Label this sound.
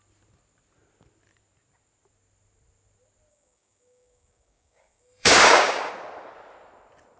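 shotgun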